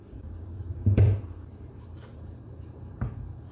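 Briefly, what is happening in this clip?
Four dull knocks as plantains and a knife are handled on a plate on a kitchen counter while the plantains are peeled.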